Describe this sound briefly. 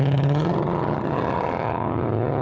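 2020 Shelby GT500's supercharged 5.2-litre V8 accelerating hard as the car pulls away.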